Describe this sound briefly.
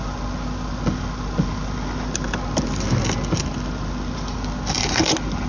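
Handling noise of a camera being pushed around a cramped underfloor crawlspace: scattered clicks and short scraping rustles.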